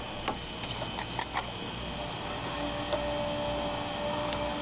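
Steady low mechanical hum of kitchen equipment, with a few sharp clinks of dishes: several in the first two seconds and one more near the end.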